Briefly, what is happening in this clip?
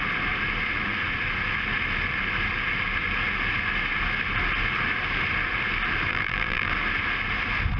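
Suzuki V-Strom 650 V-twin motorcycle riding along a road, with wind rushing over the camera microphone.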